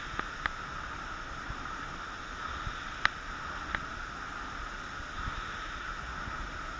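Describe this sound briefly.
Steady whirring hiss of Concept2 rowing machines' fan flywheels spinning during rowing, with a few sharp clicks.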